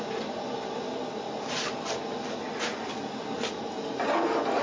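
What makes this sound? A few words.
saucepan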